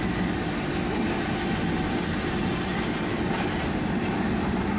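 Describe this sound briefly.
Düsseldorf Airport SkyTrain (H-Bahn suspended monorail) car running along its overhead guideway, heard from inside the car.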